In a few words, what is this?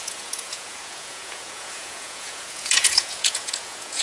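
branches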